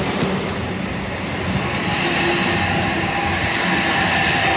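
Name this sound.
electric train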